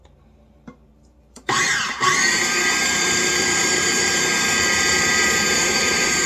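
KitchenAid 13-cup food processor switched on about one and a half seconds in, its motor then running at a steady pitch as it mixes pie-crust dough while ice water is added.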